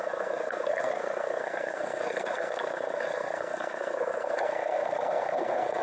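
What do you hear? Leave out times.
Muffled wash of shallow surf around a camera that is dipped underwater and lifted out again.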